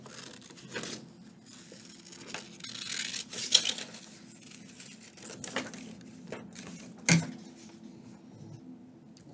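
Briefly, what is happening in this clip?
Scissors cutting paper in irregular bursts of snips, with paper handled and rustling between cuts.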